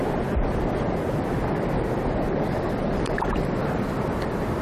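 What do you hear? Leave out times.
Steady rush of stream water around the legs of a wading angler.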